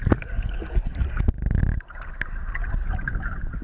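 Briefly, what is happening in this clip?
Muffled underwater sound of shallow surf heard through a submerged camera.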